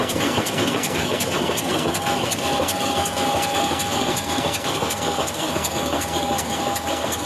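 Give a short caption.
Old 18 HP black horizontal diesel engine running steadily with a fast, even chug, belt-driving a mini flour mill.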